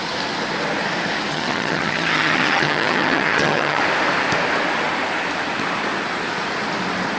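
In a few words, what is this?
ball kick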